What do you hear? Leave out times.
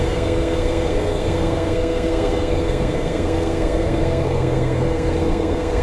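Motorcycle engine running steadily while riding, with wind noise.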